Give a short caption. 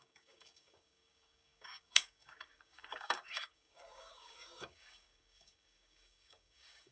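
Scattered clicks, taps and rustles of hands working a Singer Patchwork sewing machine's plastic parts: the drop-in bobbin and its case, the spool and thread guides, with thread pulled through them.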